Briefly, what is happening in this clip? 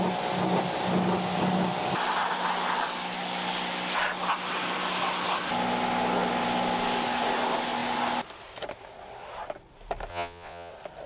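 Pressure washer (jet wash) running, its pump humming under the loud, steady hiss of the water jet blasting a plastic car diffuser.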